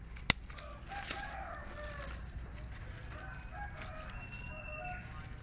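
A sharp scissor snip cutting a thin banyan aerial root about half a second in, the loudest sound here, with two softer clicks near the end. Between them a long, drawn-out bird call rises and falls for about four seconds.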